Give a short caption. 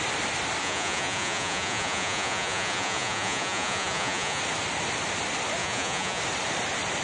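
Loud, steady din of jute mill machinery running, with yarn winding frames and other machines merging into one even, unbroken noise.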